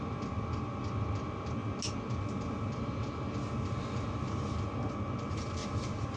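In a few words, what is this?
machine hum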